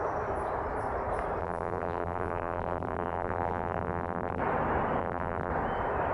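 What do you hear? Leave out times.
A bird chirping.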